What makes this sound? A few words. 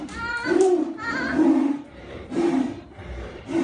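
tiger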